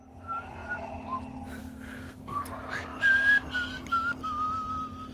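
A man whistling a wavering tune, with a few short clicks and knocks of handling and a steady low hum underneath.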